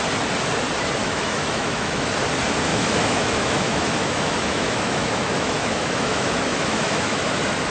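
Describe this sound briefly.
Steady rushing noise of ocean surf breaking at a reef, with no distinct individual sounds.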